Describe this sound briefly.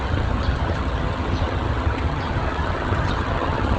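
Open-air railway platform ambience.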